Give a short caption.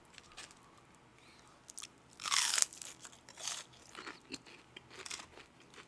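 Crunching bites and chewing of a crispy breaded fried chicken cutlet, close to the microphone. The crunches are crackly and irregular.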